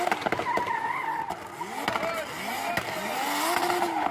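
Drift car's engine revving hard in repeated rising climbs that level off, over the squeal and hiss of tyres spinning and sliding on the pavement, with a few sharp cracks.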